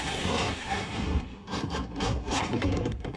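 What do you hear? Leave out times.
Handheld electric drum drain auger running, cable spinning in a kitchen sink drain clogged with grease.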